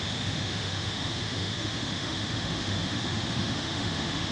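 Steady outdoor ambience: a constant high-pitched insect drone over a low hum, unchanging throughout.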